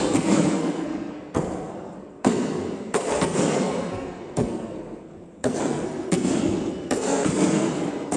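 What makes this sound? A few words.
kick paddle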